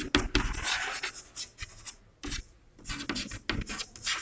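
Chalk scratching on a chalkboard as words are written out by hand: a run of short, irregular strokes with brief pauses between them.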